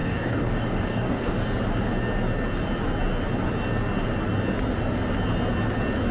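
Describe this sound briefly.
Steady hum and hiss of a stationary Nagano Electric Railway 8500-series electric train, its onboard equipment running as it waits at an underground platform.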